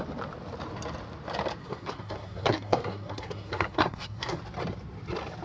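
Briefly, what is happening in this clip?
Irregular light clicks, taps and knocks of brake parts and tools being handled, with no steady machine sound.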